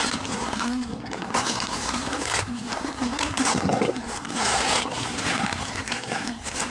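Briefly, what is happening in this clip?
Paper wrapping being torn and crumpled by hand: a dense run of rustling, crinkling and ripping.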